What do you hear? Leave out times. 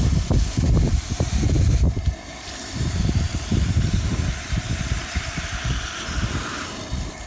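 Garden hose water spraying into a boar skull to flush it clean and splashing onto the grass, a steady hiss.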